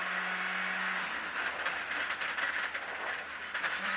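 Skoda Fabia R5 rally car's turbocharged 1.6-litre four-cylinder engine running hard, heard from inside the cabin, then cut back about a second in as the car slows for a left-hand bend on gravel. While off the throttle there is a run of sharp clicks and crackles, and the engine picks up again, rising, near the end.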